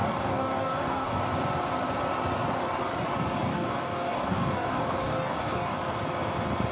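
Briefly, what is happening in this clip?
Sur-Ron X electric dirt bike under way: the electric motor and drive whine, their pitch slowly rising and falling with speed over steady road and wind noise.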